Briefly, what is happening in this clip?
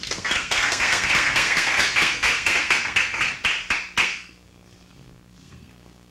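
Audience applauding.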